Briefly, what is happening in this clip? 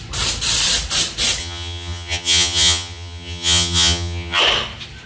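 Pam cooking spray hissing from an aerosol can in a series of short spritzes as the sides of a springform pan are coated.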